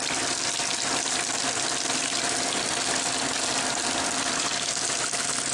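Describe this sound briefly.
Heavy rain pouring down with water gushing and splashing steadily onto waterlogged ground.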